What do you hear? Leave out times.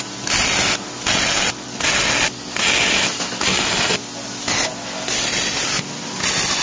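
MIG welding arc crackling and hissing in a run of short welds.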